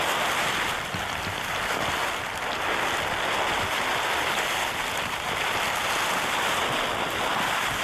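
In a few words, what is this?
tent fabric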